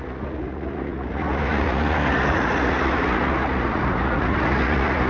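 Steady outdoor street noise, a low rumbling hiss that grows louder about one and a half seconds in.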